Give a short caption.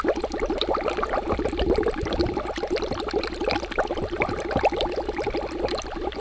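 Rapid bubbling of liquid.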